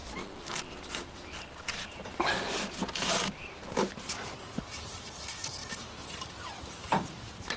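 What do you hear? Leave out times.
Hands handling rope and a wooden box frame: scattered sharp knocks and clicks.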